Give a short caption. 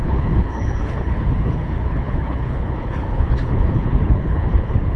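Wind rumbling over a helmet camera's microphone on a moving motor scooter, with the scooter's engine running steadily underneath.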